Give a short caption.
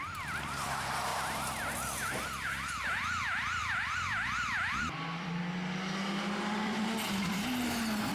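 Rally cars at speed on a gravel and tarmac stage.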